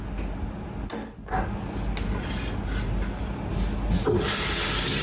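Wooden cutting board rubbing and scraping against a stainless steel counter as it is moved, with a sharp knock about three and a half seconds in, followed by a steady rushing hiss near the end.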